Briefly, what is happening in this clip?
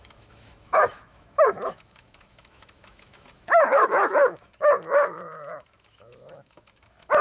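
German shepherds barking in short bursts, several barks at a time.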